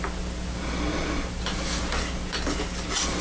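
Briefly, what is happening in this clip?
Small metal scroll saw parts clinking and scraping against each other and the cardboard as they are handled and dry-fitted by hand.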